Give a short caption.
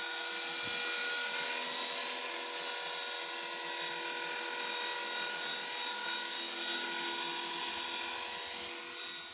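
Electric 450-size RC helicopter (HK 450 PRO TT) in flight: a steady high-pitched whine of motor, gears and rotor with several overtones, its pitch wavering slightly as it manoeuvres.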